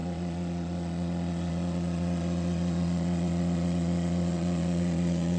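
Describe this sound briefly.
Ditch Witch SK600 mini skid steer engine running steadily as the machine tracks back and forth and works its bucket in the dirt.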